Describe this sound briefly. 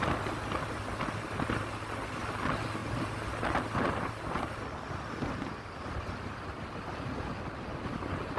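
Wind buffeting a camera mounted outside on the hood of a moving car.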